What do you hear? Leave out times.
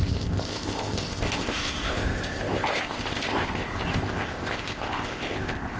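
Wind rumbling on the microphone and small waves lapping against a float tube.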